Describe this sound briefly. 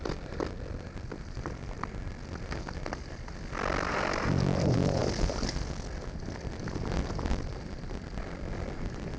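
Mountain bike rolling down a rocky, leaf-strewn trail, heard from a handlebar-mounted action camera: a steady rumble of tyres and frame with many sharp clicks and rattles.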